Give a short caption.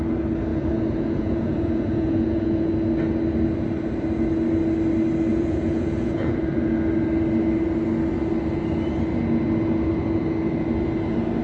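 Trenitalia E.401 electric locomotive and Intercity coaches at a platform, giving off a steady electrical and fan hum with several held tones over a constant rushing noise.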